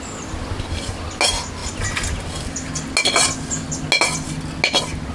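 A metal spatula scraping and knocking against a steel kadai as the dry, crumbly spiced filling is emptied into a steel bowl. There are about five sharp, ringing metallic clinks, roughly a second apart, with soft scraping between them.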